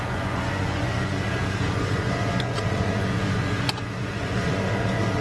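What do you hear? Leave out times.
Steady, loud machine hum with several steady tones.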